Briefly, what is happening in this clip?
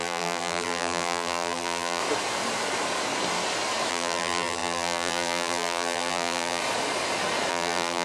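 Piromax No Limit Fountain, a ground firework fountain, burning with a steady hiss as it sprays sparks.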